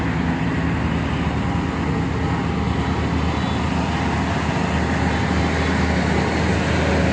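Maruti Suzuki Baleno hatchback moving slowly past at low speed, its engine running with a steady low hum.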